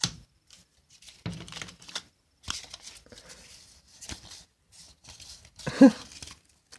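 Yu-Gi-Oh trading cards handled and fanned through in the hand: scattered soft clicks and rustles of card stock with short pauses between them. A brief vocal sound, like a short hum, comes about five and a half seconds in.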